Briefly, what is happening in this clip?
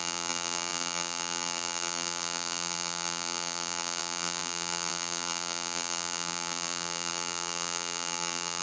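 Themac toolpost grinder, the Clausing lathe's three-phase motor and a rotary phase converter all running together: steady loud motor noise with a high-pitched whine, as the grinder is power-fed through the jaws of a three-jaw chuck to grind out their bell-mouthed taper.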